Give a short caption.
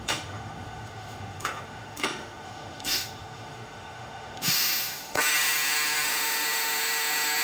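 AC TIG welding arc on aluminium.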